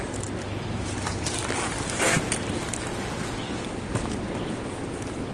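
A PSE Tac-15 compound crossbow fired once about two seconds in: a single short snap of the string release, with a few faint ticks around it.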